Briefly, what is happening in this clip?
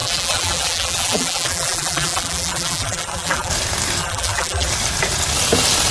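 Beef chunks and diced onion sizzling loudly in a hot frying pan, stirred with a wooden spatula that knocks now and then.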